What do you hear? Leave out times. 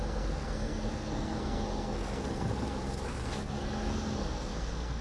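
Snowmobile engine, a Ski-Doo Skandic 900 ACE, running steadily with its pitch rising and falling a little as it travels.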